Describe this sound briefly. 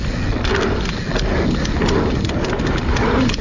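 Mountain bike rolling fast down a dirt trail: tyres on packed dirt with a constant low rumble, and frequent knocks and rattles from the bike as it rides over bumps and roots.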